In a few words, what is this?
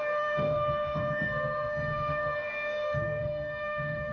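siren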